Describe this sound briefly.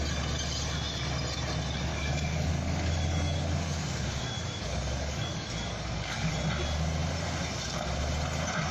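Crawler bulldozer's diesel engine running steadily under load as it pushes broken rock, with a deep, constant drone.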